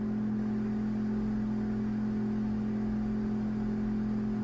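Steady electrical hum with a few fixed low tones, the background noise of the recording, unchanging and with nothing else over it.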